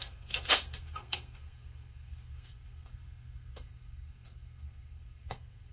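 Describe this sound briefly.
Small paper and plastic packaging items being handled and sorted by hand.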